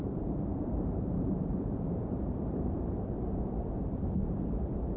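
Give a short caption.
Wind buffeting an outdoor nest-cam microphone.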